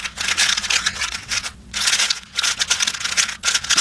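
First turns of a new, non-magnetic MoYu GTS3 3x3 speed cube: rapid plastic clicking and clacking of the layers turning, with a brief pause a little over a second in.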